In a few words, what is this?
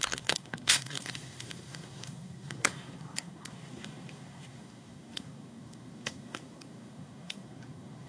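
foil packet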